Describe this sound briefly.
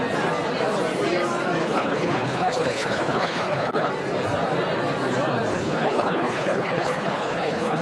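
Many people talking at once in a large hall: a steady babble of overlapping conversations, with no single voice standing out.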